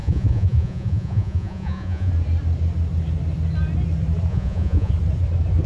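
A loud, steady low rumble with faint distant voices.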